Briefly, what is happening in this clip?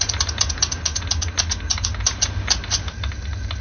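Hand-built brass horizontal live-steam stationary engine running down.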